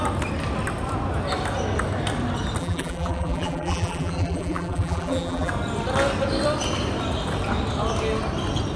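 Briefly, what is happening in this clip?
Table tennis balls clicking repeatedly off paddles and tables in rallies.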